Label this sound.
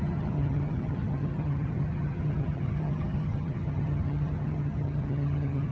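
machine hum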